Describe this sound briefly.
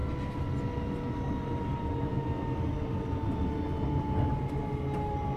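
Interior of a refurbished "Renatus" Class 321 electric multiple unit on the move: a steady rumble of wheels on track under a motor whine that slowly falls in pitch as the train slows.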